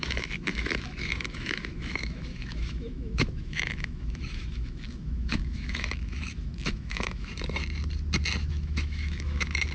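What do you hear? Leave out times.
Serrated digging knife scraping and cutting into dry soil full of tree roots, in a run of irregular scrapes, crackles and clicks.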